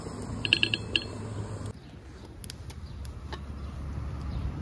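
A few quick ringing clinks of kitchenware, then scattered faint clicks and taps.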